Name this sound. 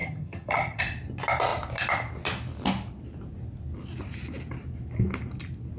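peanut can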